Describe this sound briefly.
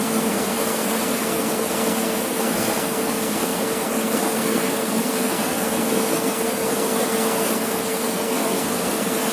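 A ferry running under way: the steady rush of its churning propeller wake over a constant engine hum.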